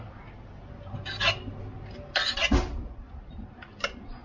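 Kitchen utensils scraping and clinking against a dish in two short bursts, one about a second in and one past two seconds, the second ending in a dull knock, with a sharp click near the end.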